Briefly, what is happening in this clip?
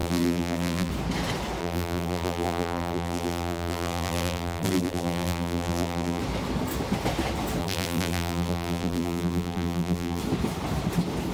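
Express passenger train coach running at speed: a steady rumble of wheels on rail with repeated sharp clicks and knocks, heard at the coach's open doorway.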